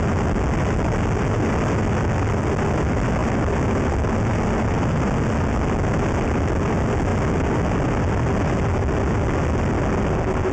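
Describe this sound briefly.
Snowmobile engine running at a steady cruising speed, loud and unbroken, mixed with wind rushing over the microphone.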